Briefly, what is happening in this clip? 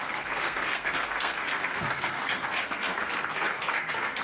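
A roomful of people applauding.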